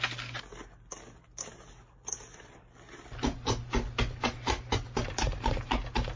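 Wire whisk stirring dry bath-bomb powder in a stainless steel mixing bowl, its wires striking the metal in a regular clicking about four or five times a second from about halfway through. A brief hiss of Epsom salt pouring into the bowl at the start.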